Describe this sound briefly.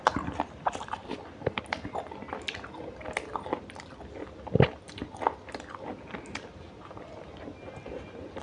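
A person eating mutton curry with roti, rice and salad.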